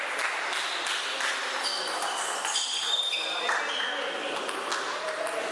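Table tennis rally: the ball clicking off the bats and the table in quick succession, ringing in a large hall, with a few short high squeaks in the middle.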